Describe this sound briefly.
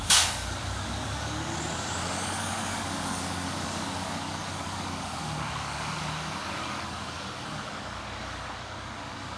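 Fire department tower ladder truck's diesel engine running as it rolls past.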